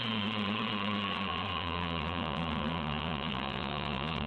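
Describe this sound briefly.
Two-stroke Vespa scooter engines running loud and steady on a climb, heard from a scooter riding in the group. The engine note shifts up and down in steps a few times, and other scooters' engines waver above it.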